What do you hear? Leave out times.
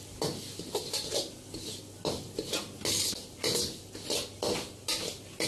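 A flat metal spatula scraping and clacking against a metal karahi as semolina is stirred and roasted in oil.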